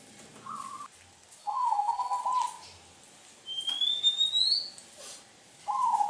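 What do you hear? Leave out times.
Zebra dove (perkutut) cooing loudly.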